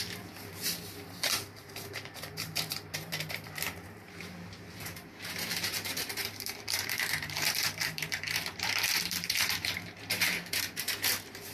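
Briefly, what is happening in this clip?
Small plastic packets of vanilla being handled: crinkling and rustling.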